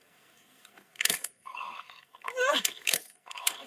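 Toy sounds: near quiet for about a second, then short bursts of mechanical whirring, clicking and rattling.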